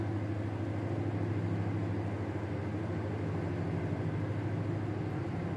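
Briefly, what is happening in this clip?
Steady low drone of a parked passenger train's diesel engine running at idle: a deep, unchanging hum with a few higher overtones.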